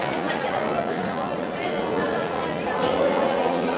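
Audience chatter filling a large hall: many people talking at once, with no single voice standing out.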